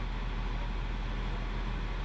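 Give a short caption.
Heavy diesel engine idling steadily, a constant low drone with an even rushing noise over it, most likely the fire engine parked at the scene.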